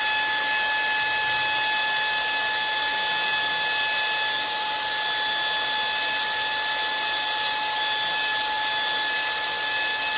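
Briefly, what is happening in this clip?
Hans 86110 3/4-inch drive twin-hammer air impact wrench running free with no load, a steady high whine over the hiss of its exhaust air, held at full speed.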